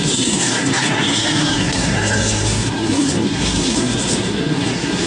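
Hand kneading a soft, moist chana dal and jaggery paste with grated coconut in a plastic bowl: irregular squishing and crackling, over a steady low hum.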